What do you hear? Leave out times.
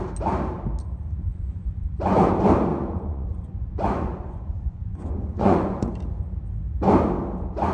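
Gunshots from other shooters on an indoor range: about a dozen sharp reports at irregular intervals, some in quick pairs, each with a short echoing tail.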